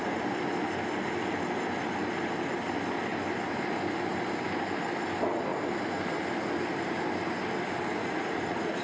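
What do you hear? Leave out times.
High-speed hydraulic thread rolling machine running, its grooved roll dies turning as they roll threads onto a steel bar. The noise is loud, dense and steady.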